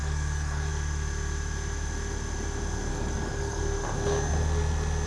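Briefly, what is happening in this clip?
Align T-Rex 600 radio-controlled helicopter in flight, heard from a camera mounted on board: a steady high whine from the drive over the low beat of the rotor, the pitch dipping briefly a few times as it manoeuvres.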